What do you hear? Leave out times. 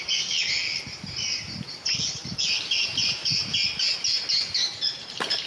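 An outdoor chorus of chirping birds and insects running densely throughout, with a few sharp clicks and some low rustling from handling the banana stem, the banana leaves and the fish.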